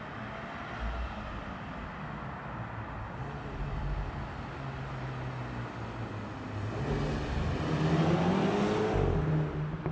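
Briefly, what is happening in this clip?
BMW G20 330i's turbocharged 2.0-litre four-cylinder on its stock exhaust, accelerating hard with the engine note rising and dropping back at each gear change.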